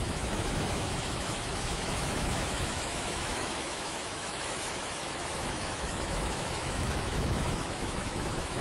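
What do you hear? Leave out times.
Tornado winds rushing loudly and without a break, buffeting the phone microphone.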